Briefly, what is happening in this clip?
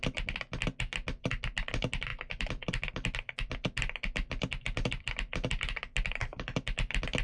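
Kzzi K75 Lite mechanical keyboard with Rain linear switches and MDA double-shot PBT keycaps being typed on fast and continuously.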